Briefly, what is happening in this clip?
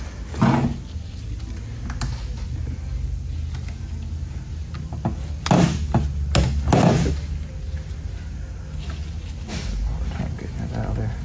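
Clicks and knocks of a 6L90E transmission valve body and its metal parts being handled on a steel workbench.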